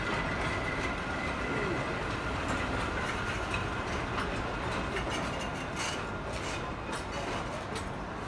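Heritage wooden passenger carriages rolling past, a steady rumble and clatter of their wheels on the rails, easing off slightly toward the end.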